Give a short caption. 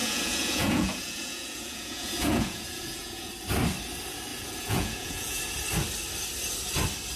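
BR Standard Class 5 steam locomotive No. 73082 starting a train: a steady hiss of steam.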